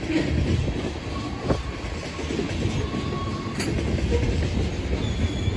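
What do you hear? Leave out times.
Freight train on a mountain grade.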